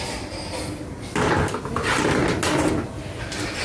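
Plastic basket and basins being handled and set down on a concrete counter: three knocks and rattles between about one and a half and three seconds in.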